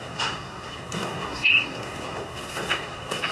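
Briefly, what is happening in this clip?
Young red-whiskered bulbul giving a few short, scattered chirps with soft clicks and taps between them.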